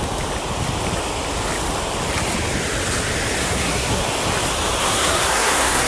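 Ocean surf washing around bare feet in shallow water, with wind buffeting the phone microphone in a steady low rumble.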